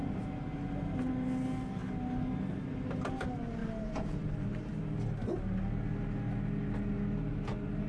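Tractor engine running at reduced throttle, heard inside the cab, while the hydraulic linkage lifts the plough out of the ground at the headland. Its note dips about three seconds in, and a few sharp clunks come around three and five seconds in.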